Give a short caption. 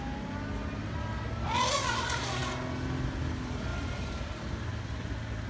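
Safari vehicle's engine running with a steady low hum.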